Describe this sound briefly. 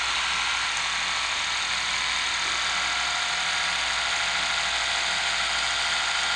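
Split-end trimming machine running steadily as it is drawn along a section of hair, trimming the split ends.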